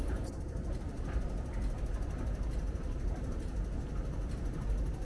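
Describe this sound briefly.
Underground metro station ambience.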